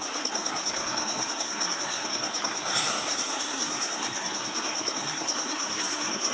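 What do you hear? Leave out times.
Diesel engine of a truck-mounted concrete pump (Mercedes-Benz Actros 4141 chassis) running steadily.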